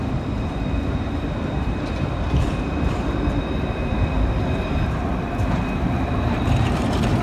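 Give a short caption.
Luas Red Line trams running past close by on street track.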